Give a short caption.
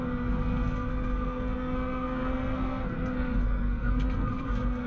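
Rally car engine heard from inside the cabin, running hard at high revs and held fairly steady.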